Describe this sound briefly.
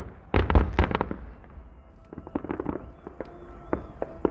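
Aerial fireworks shells bursting.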